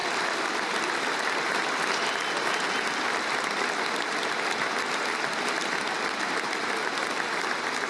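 Large concert audience applauding: dense, steady clapping from many hands at an even level.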